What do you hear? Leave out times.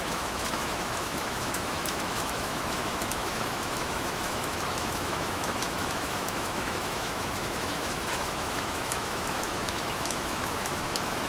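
Steady rain falling: an even hiss of rain with scattered sharp drop ticks.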